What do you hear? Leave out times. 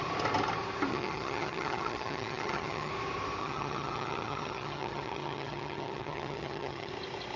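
Ellis 3000 metal-cutting band saw running with a steady hum from its three-phase motor and belt drive, while the variable-speed pulley is adjusted to slow the blade down.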